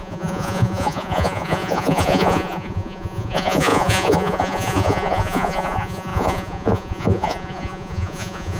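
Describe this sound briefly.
Used automatic transmission fluid draining from the gearbox drain hole of a Mini Countryman Cooper D into a funnel. It is a steady trickle with irregular drips and small splashes. The fluid coming out is very black and dirty.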